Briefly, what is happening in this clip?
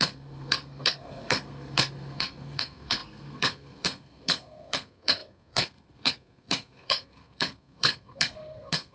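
Hand hammer forging a steel cleaver blade on a steel anvil block.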